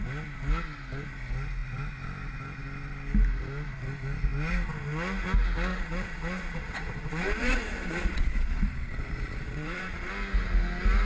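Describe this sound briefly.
Arctic Cat XF 8000 snowmobile's two-stroke engine with an Ultra-Q exhaust, running at speed over snow under a loud rushing noise, its pitch rising with the throttle.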